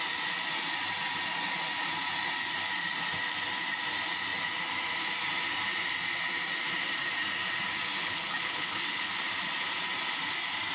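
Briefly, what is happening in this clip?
Light clicks and knocks.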